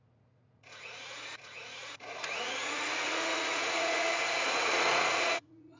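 A small electric motor starts about a second in, stutters twice, then runs up with a rising whine and cuts off suddenly near the end.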